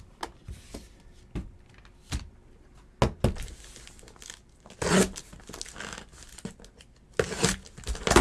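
Trading-card packaging being opened and handled on a table: scattered knocks and taps, with bursts of tearing and crinkling about halfway through and again near the end.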